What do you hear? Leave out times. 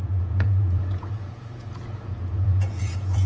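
Water poured from a glass into a stainless steel pot, with a few sharp knocks of metal cookware on the stove grate, over a steady low rumble.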